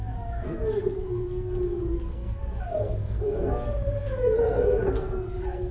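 Dogs howling in long, wavering calls that rise and fall and overlap one another, over a steady low hum.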